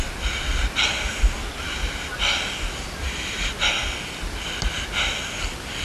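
A person breathing while running, one breath about every second and a half, with wind rumbling on the microphone and a single sharp click about five seconds in.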